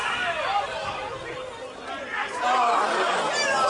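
Many voices overlapping in chatter and calls on a football ground, with no single clear speaker.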